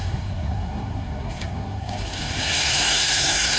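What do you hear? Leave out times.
Electric drill running in three spells, the first the longest, its pitch rising and falling as the trigger is squeezed and eased, with the bit grinding into the tip of a wooden slingshot fork through its metal end cap.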